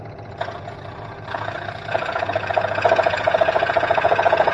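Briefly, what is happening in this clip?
Sealey SM1302 scroll saw running, its blade cutting through wood.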